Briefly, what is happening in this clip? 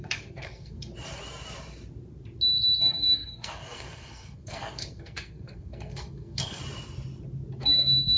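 Conair automatic hair curler beeping.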